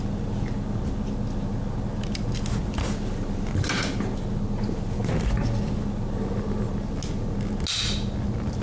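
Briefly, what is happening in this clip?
Victorinox Explorer Swiss Army knife being handled, its blades and tools clicking and snapping as they are opened and closed against their backsprings. A dozen or so sharp clicks come at irregular intervals.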